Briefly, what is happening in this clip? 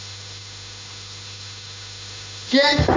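A low steady hum.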